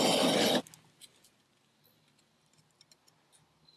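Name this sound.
roofing torch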